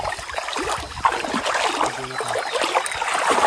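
Legs and feet wading through shallow river water, with irregular sloshing and small splashes.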